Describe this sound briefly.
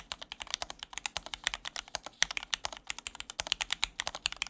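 Fast, continuous typing on a MechWild Mercutio40 40% mechanical keyboard with Gateron Milky Yellow linear switches, an FR4 plate and GMK keycaps: a dense stream of keystroke clacks.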